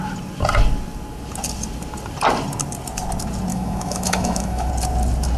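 Laptop keyboard being typed on: scattered soft key clicks, with a louder knock a little under a second in and another about halfway through, over a faint steady room hum.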